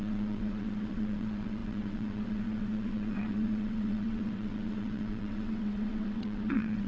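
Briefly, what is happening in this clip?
A steady machine hum with a strong low tone, continuous throughout, with a few faint light ticks and taps scattered through it.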